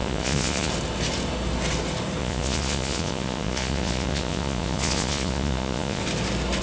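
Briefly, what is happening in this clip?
Raw pork belly slabs being handled with gloved hands and set on a small stainless steel tray, with light taps and clicks, over a steady low kitchen hum.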